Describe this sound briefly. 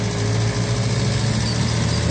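Hanix H45A mini excavator's diesel engine running steadily under load while the machine digs and spreads wet soil.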